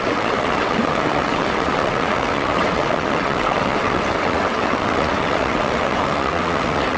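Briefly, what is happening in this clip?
Shallow river rapids running over boulders: a steady, loud rush of fast water.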